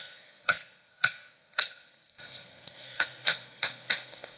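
Batoning: a wooden baton striking the spine of a large knife, driving the blade down through a short upright length of branch to split it. Five sharp knocks about half a second apart, a short pause, then four quicker knocks.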